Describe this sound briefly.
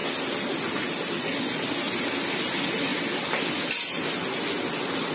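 Green chillies, cumin and coriander seeds sizzling steadily in hot oil in a steel kadhai, a constant frying hiss.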